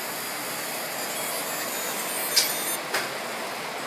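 Steady fan-like whir of a laser engraving station and its surroundings, with two short clicks a little past halfway, about half a second apart.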